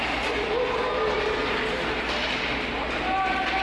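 Ice rink ambience during live hockey play: a steady wash of skates on the ice and arena noise, with indistinct shouts from players and spectators. A held shout starts a little past three seconds in.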